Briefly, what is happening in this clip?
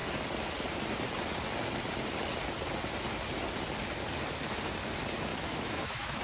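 Small hail falling steadily on artificial turf and pavement, a dense, even hiss of countless tiny impacts.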